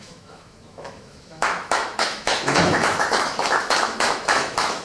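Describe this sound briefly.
Audience applauding.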